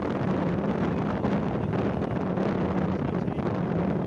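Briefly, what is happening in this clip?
Wind rushing over the microphone of a moving vehicle, with engine and road noise underneath.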